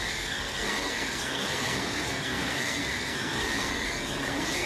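A train running on rails: a loud, steady rush of wheel-and-track noise.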